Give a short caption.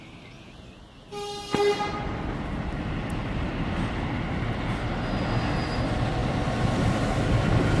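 Series 661 diesel-electric locomotive.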